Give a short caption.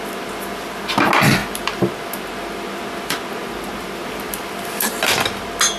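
Metal hand tools, a screwdriver and pliers, clinking and scraping against Sanyo 18650 cells and their nickel welded strips as the strips are pried off.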